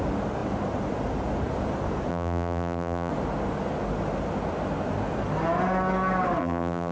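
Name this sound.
cow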